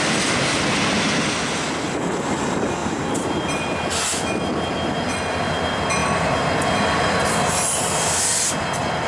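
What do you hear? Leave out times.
Freight cars rolling past close by: a steady rumble and clatter of steel wheels on rail, with thin squealing tones from the wheels at times.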